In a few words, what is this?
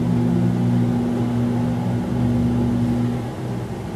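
hum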